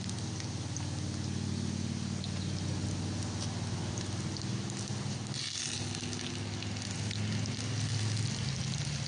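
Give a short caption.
Onion rings and flour-dredged groundhog pieces frying in hot fat in a cast-iron skillet over a wood fire: a steady sizzle with many small crackles.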